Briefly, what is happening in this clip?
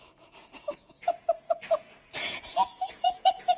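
People laughing in quick runs of short pulses.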